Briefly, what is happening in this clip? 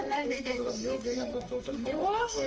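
Several women's voices talking over one another: busy chatter.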